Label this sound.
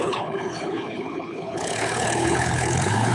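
tractor engine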